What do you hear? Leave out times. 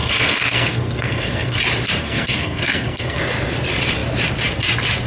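Refrigerator condenser tube ends being sanded by hand.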